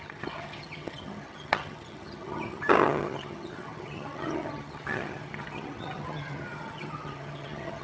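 Grey francolin chicks giving soft, short, high peeps while eating from a hand, with a couple of sharp clicks early and a louder scuffing noise about three seconds in.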